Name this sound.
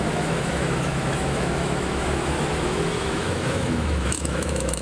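traffic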